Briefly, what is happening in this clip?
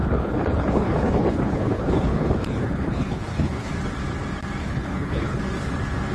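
Fishing boat under way: its engine running steadily, with water rushing past the hull and wind buffeting the microphone.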